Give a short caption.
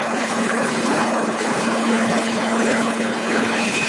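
Sawmill machinery running.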